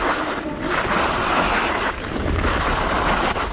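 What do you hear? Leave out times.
Skis hissing and scraping over groomed snow on a downhill run.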